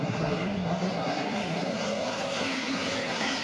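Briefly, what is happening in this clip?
Drag race car's engine running hard on a pass.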